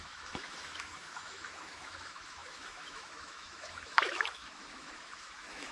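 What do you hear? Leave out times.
Shallow gravel stream trickling, a faint steady ripple of running water.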